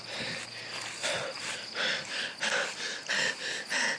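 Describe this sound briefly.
A person breathing hard and out of breath after running.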